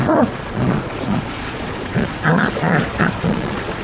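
Five-week-old Labrador puppies wrestling, vocalising in a quick run of four or five short play-growls and grunts about two and a half seconds in.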